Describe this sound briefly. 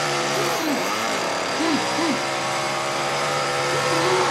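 Petrol chainsaw running loud, revving.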